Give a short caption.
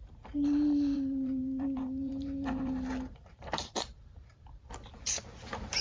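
Small plastic toy construction vehicles clicking, knocking and scraping as they are handled and pushed over a plastic tabletop.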